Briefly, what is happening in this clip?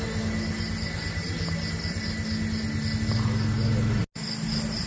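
Insects chirping in a fast, even, pulsing trill over a steady low hum.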